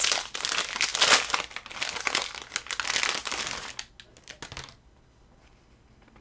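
Plastic mask wrapper crinkling steadily as it is opened and a KN95 mask pulled out of it, then a few last crackles; it stops about five seconds in.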